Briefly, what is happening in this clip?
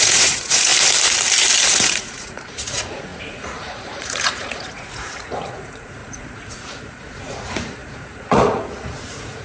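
Kitchen knife chopping snow peas on a bamboo cutting board.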